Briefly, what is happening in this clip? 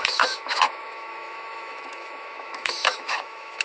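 Sharp knocks and clicks from plywood panels and tools being handled and set down while a small drawer box is glued and clamped together, at irregular intervals over a steady background hum.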